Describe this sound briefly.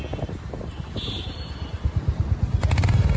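Motorcycle engine running at low speed with uneven low pulses.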